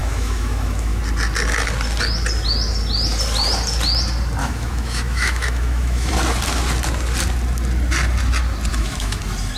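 A knife scoring and peeling birch bark from a fallen birch trunk: irregular scrapes and sharp clicks. Twice a quick run of short, high, squeaky notes sounds, five of them about one and a half seconds in and three near the end.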